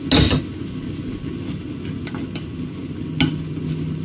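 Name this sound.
stirring food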